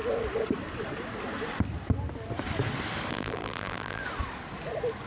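Aerial fireworks shells bursting: about five sharp bangs, the two loudest close together in the middle.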